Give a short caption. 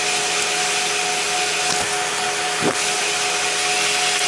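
A steady machine-like hum made of several steady tones. Over it, a few sharp clicks sound as small metal connector pins and wires are handled on a stone worktop.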